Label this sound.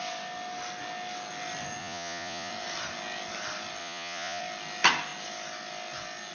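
hair clipper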